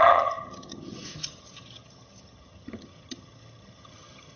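A dog barks once, loud and short, right at the start and again at the very end. In between come a few light clicks of a screwdriver being set into the small screw of a rifle's front barrel band.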